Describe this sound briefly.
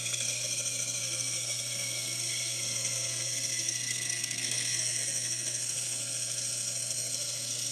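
Gryphon C-40 water-cooled diamond bandsaw cutting a glass bottle as the bottle is turned slowly against the blade: a steady motor hum under a high grinding whine.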